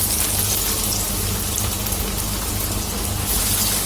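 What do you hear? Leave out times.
Breaded, stuffed dough drumsticks sizzling in shallow hot oil in a skillet, with more pieces added as it goes.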